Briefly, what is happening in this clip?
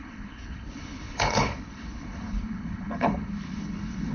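Steel milling cutters and thin slitting saws clinking against one another as they are handled and set down: a few scattered sharp metallic clinks.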